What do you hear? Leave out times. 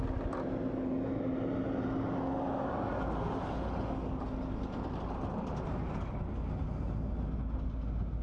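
BMW GS Adventure motorcycle running at a steady speed, its engine hum under a steady rush of wind and road noise.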